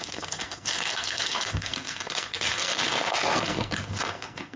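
Shiny plastic wrapper of a 2017-18 Panini Prizm basketball card pack crinkling as it is torn open and pulled apart to get at the cards. The crinkling fades out near the end.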